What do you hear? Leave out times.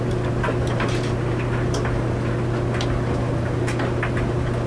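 Clothes dryer running: a steady low hum with laundry tumbling in the drum, broken by scattered sharp clicks and taps at irregular intervals.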